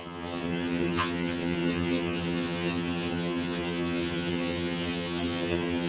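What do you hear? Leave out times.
Chicken wings and ginger slices frying in hot oil in a pan: a steady sizzle with scattered small pops.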